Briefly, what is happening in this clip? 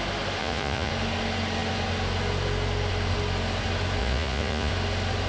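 2020 Jeep Wrangler's engine starting by its aftermarket remote starter.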